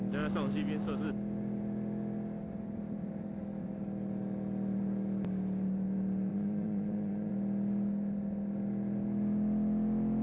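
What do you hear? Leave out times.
Yamaha MT-10's crossplane inline-four engine under way. Its note falls as the bike slows.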